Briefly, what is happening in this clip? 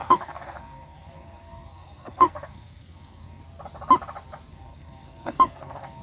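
White-breasted waterhen calling.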